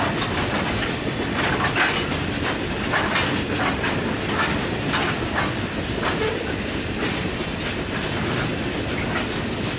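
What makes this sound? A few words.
train wagons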